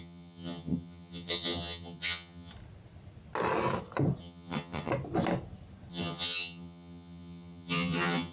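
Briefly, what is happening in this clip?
Small metal clicks, ticks and clunks of a screwdriver and hands working on a microwave oven magnetron's sheet-metal shield while it is moved onto the replacement magnetron.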